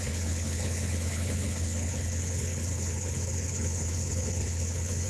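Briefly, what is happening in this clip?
1969 Plymouth Road Runner's 440 V8 idling steadily through a 3-inch custom exhaust with an H-pipe, chambered mufflers and turn-downs, a deep, even rumble with no revving.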